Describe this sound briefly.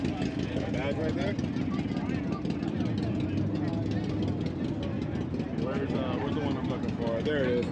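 A motorcycle engine running at idle, a steady rapid pulse, under the chatter of a crowd.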